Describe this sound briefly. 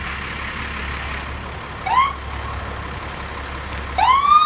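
RCMP police SUV's siren signalling a vehicle to pull over.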